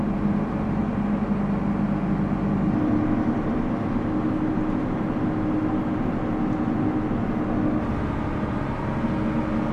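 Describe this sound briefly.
Large farm tractor's diesel engine running steadily, heard from inside the cab, after a jump start on a dead battery.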